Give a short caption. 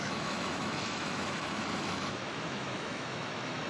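Engines of heavy tracked military vehicles running and driving, shifting in character at several abrupt changes.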